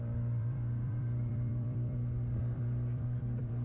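Motorboat engine running at a steady speed, a constant low drone with higher overtones.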